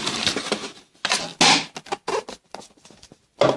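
Small cardboard product box being handled and opened: card rustling and sliding against card, with a louder scrape about one and a half seconds in, a few light knocks, and another short scrape near the end.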